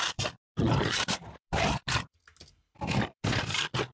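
Designed monster voice: a spoken dialogue line morphed with layered animal snarl, grumble and jaguar textures, coming out as a rough, gravelly growl in several short word-like bursts.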